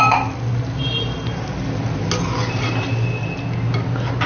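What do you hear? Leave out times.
A steel spoon stirring mutton liver through a freshly watered masala gravy in an aluminium pressure-cooker pot: a wet slosh with the spoon scraping and knocking against the pot's sides.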